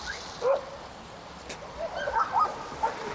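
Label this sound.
dog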